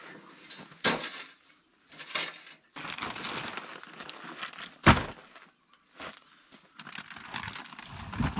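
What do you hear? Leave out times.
Split firewood being unpacked from plastic bags and laid down: the bags rustle and crinkle, and the wooden logs knock and clatter against each other and the ground, with a few sharp wooden thunks.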